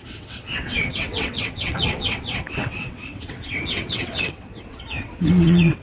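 A small bird chirping in a fast run of short, high, down-slurred notes, about six a second, for a few seconds, then a couple of scattered chirps. Near the end, a brief, louder low-pitched call.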